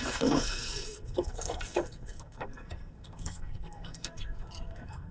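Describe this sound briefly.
Tableware sounds while eating: disposable chopsticks and a spoon tapping, scraping and stirring food in plastic containers.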